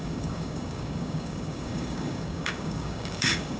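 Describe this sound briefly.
Two sharp clicks.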